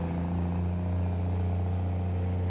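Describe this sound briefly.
Diesel train engine revving up as the train pulls away from a station.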